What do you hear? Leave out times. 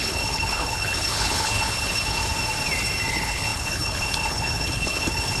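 Steady outdoor background ambience: a constant low rumble under a few unbroken high, even tones.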